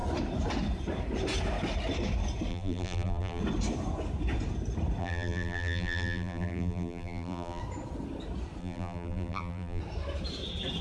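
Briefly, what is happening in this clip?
Loaded coal hopper cars of a freight train rolling slowly past: a steady low rumble with sharp, irregular clacks as the wheels cross rail joints.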